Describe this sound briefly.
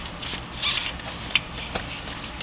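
Shift cable being worked through a rubber shift bellows and into the bell housing of a MerCruiser Bravo transom assembly: scattered light clicks and knocks with a few brief scraping, rubbing sounds.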